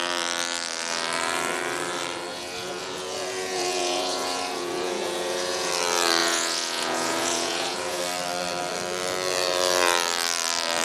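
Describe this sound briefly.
Several small radio-controlled model-aircraft engines buzzing overhead together, their pitch rising and falling again and again as the planes swoop past.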